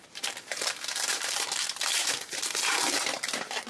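A pack of trading cards being torn open, its wrapper crinkling and tearing in a run of sharp crackles that are loudest in the middle.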